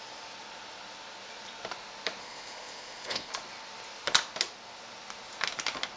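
Metal spoon clicking and tapping against a plastic measuring cup while pancake mix is spooned into it. The light clicks are scattered, with the loudest pair about two-thirds through and a quick cluster of taps near the end.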